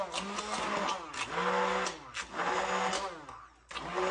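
Electric immersion (stick) blender motor running in thick mayonnaise, its pitch repeatedly sagging and picking up again as it is worked through the emulsion, with scattered clicks. It cuts out briefly a little after three seconds and starts again near four seconds.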